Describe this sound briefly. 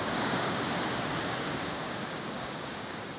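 Ocean surf.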